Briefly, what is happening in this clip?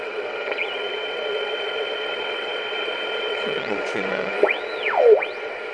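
BC-348-N valve aircraft receiver tuned across the shortwave band with its BFO on.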